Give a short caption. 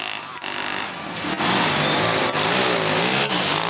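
Dirt bike engines revving under load on a steep muddy climb, the pitch rising and falling again and again as the throttle is worked.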